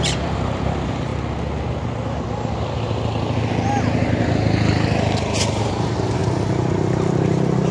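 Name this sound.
motorcycle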